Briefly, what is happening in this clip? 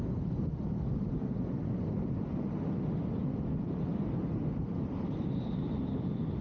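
Steady rush of wind across the camera's microphone from the airflow of a wingsuit in fast flight.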